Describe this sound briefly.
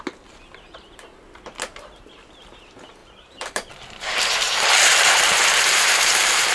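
A few faint clicks and taps.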